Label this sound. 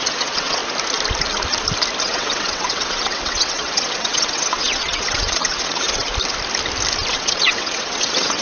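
bird bath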